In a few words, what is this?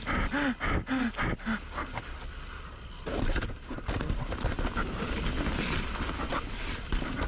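mountain bike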